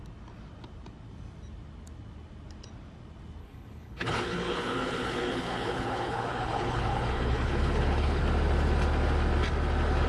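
A 5-ton air conditioner condensing unit's compressor kicks on about four seconds in and starts right up, helped by the potential relay and start capacitor of the hard start kit now wired in. It settles into a steady running hum, whose low drone grows louder a few seconds later.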